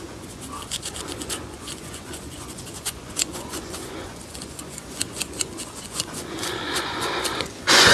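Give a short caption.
A fine-tooth comb and fingernails scraping along a scalp crusted with dandruff scales, giving a run of small dry scratching clicks.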